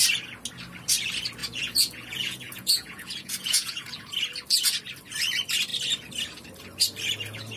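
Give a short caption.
Budgerigar nestlings calling, a continuous stream of short, raspy, high-pitched chirps and squawks.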